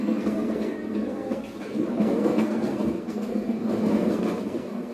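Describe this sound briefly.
Steady rain pouring down outside, a loud continuous rush of noise.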